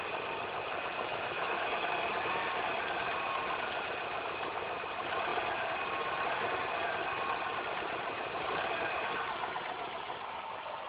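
Car engine idling with a thin, steady high whine over its running. This is the annoying noise left after the timing belt, the accessory belts and the tensioner were all replaced.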